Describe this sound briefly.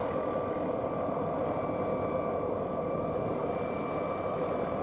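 McDonnell Douglas MD520N NOTAR helicopter hovering: its turbine gives a steady high whine over dense, even engine and rotor noise.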